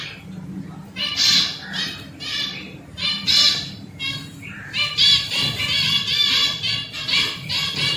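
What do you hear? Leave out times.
Zebra finches calling.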